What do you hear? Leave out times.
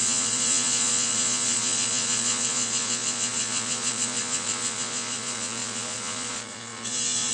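Metal lathe running with a steady hum while an insert cutter faces the edge of a copper pipe, a thin cutting hiss over the motor tone.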